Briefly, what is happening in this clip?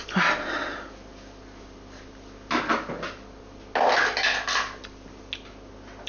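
A man sipping freshly brewed coffee from a ceramic mug: several short slurps and breaths, with pauses between them.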